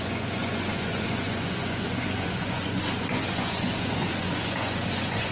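Onion and tomato paste sizzling in a non-stick frying pan as a wooden spoon stirs them, with a few sharp taps and scrapes of the spoon against the pan in the second half.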